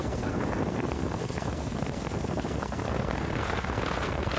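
Storm wind gusting hard against the microphone, a loud low rumble over the steady hiss of torrential rain.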